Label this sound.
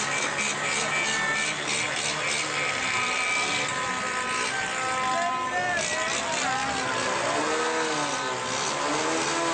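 car horn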